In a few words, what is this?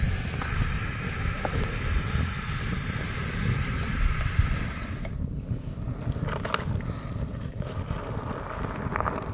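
camp stove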